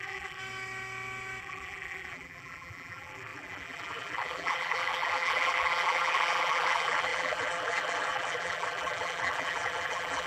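ESU LokSound V5 sound decoder in an HO scale MTH Union Pacific Veranda gas-turbine locomotive playing its start-up sequence through the model's small speaker. A steady whine of several tones lasts about three seconds, then a rushing turbine sound swells in about four seconds in and settles into a steady idle.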